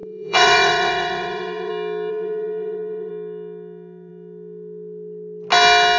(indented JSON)
{
  "title": "Rte de l'Église Saint-Martin, Montabard, France - Montabard - Église St-Martin",
  "date": "2020-09-22 10:00:00",
  "description": "Montabard (Orne)\nÉglise St-Martin\nLe Glas",
  "latitude": "48.81",
  "longitude": "-0.08",
  "altitude": "238",
  "timezone": "Europe/Paris"
}